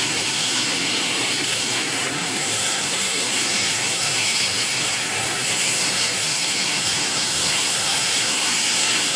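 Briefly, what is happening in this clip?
Industrial bubble-type strawberry washing machine running: the air blower keeps the water in the tank churning with bubbles, making a loud, steady noise with a faint low hum beneath it.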